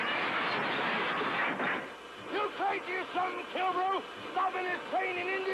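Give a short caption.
Steam locomotive under way, its exhaust chuffing in a fast, steady rhythm.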